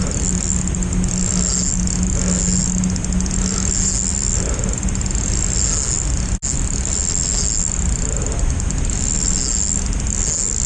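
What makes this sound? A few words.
cricket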